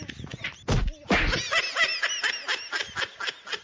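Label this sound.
laughter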